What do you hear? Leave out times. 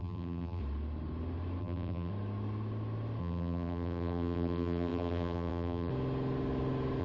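Light single-engine propeller airplane's engine heard from inside the cockpit. It runs at low power while taxiing.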